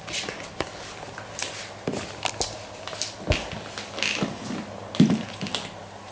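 Hair scissors snipping dry hair in short, irregularly spaced clicks, with one louder dull thump about four and a half seconds in.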